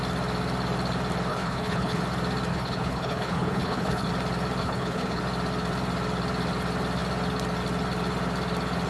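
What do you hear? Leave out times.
Tractor engine driving a Foley Belsaw M-14 circle sawmill, its large blade spinning free with no log in the cut.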